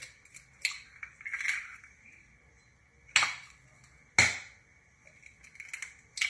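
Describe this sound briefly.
Eggs being cracked open over a stainless steel mixing bowl: a run of short, sharp taps and cracks.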